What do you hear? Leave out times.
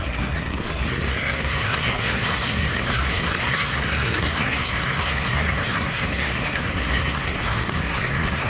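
Dirty carpet-cleaning waste water pouring from a hose's PVC pipe end into a floor drain, splashing steadily through the drain grate, with a steady low hum underneath.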